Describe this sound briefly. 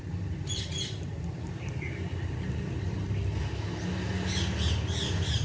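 Rose-ringed parakeet (Indian ringneck) squawking.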